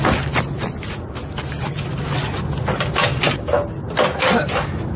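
A ladder knocking and clanking as it is set against a wall and climbed: a handful of sharp knocks in the second half, over a faint steady hum.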